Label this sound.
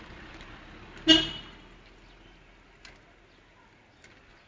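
car horn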